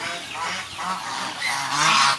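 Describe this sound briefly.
A flock of domestic geese honking, many calls overlapping in loud bursts that come and go.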